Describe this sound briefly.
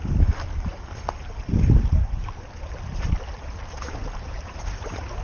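Footsteps crunching through dry leaf litter beside a shallow babbling creek, with scattered short crackles.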